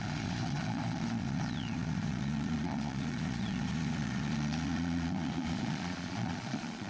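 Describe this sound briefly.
Diesel engine of heavy earthmoving machinery running at a steady speed.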